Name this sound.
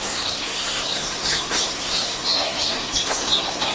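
birds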